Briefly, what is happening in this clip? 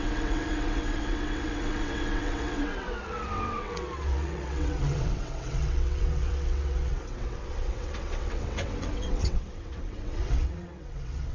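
Front-end wheel loader's diesel engine heard from inside the cab, running at steady high revs while driving.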